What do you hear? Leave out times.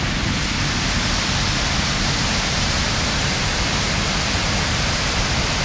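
Waterfall pouring over a wide ledge.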